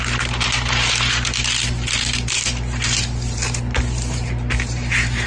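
Crinkling and rustling of a diamond painting canvas and its clear plastic protective film as it is unfolded and smoothed flat by hand, in irregular rustles that mostly fall in the first three seconds.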